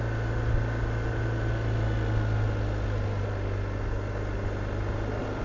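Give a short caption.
BMW R1250 RT's boxer-twin engine running at an easy cruise.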